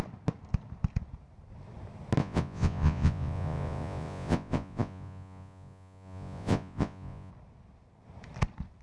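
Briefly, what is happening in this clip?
Aerial firework shells bursting overhead: a string of sharp bangs, some coming in quick clusters of two to five, over a continuous low rumble.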